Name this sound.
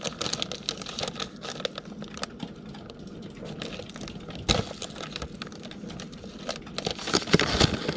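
plastic wrapper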